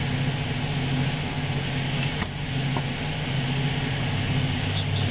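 An engine idling with a steady low hum, and a single sharp click about two seconds in.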